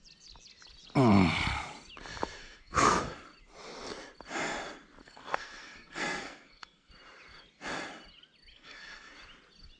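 A mountain biker breathing hard, one heavy breath about every second. About a second in, one breath comes out as a loud voiced sigh.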